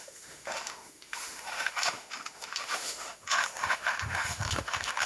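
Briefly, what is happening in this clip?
An Alabai (Central Asian Shepherd) puppy eating from a bowl.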